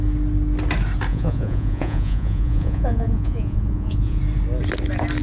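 Steady low rumble and hum inside a train carriage, the hum dropping out for a couple of seconds early on, with faint background voices. A sharp knock comes near the end.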